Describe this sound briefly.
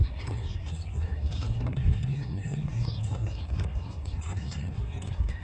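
Scattered clicks and knocks of a butter knife prying a Lippert screwless window frame loose in a camper door, over a steady low outdoor rumble.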